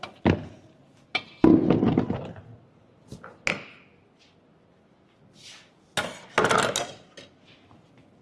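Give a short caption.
Soft, sticky bread dough being kneaded by hand in a stainless steel bowl: irregular wet slaps and squelches with sharp knocks as the dough is worked and thrown against the bowl, loudest in three longer spells.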